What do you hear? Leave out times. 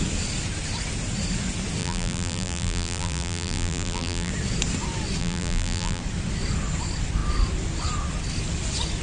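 Field ambience.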